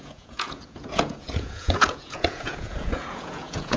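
Cardboard box being opened by hand: an irregular string of sharp taps, knocks and scrapes with rustling as the end flap is worked loose.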